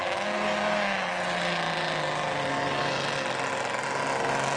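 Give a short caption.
Classic racing motorboat's engine running hard and rattling at high revs, its pitch falling as the boat goes by.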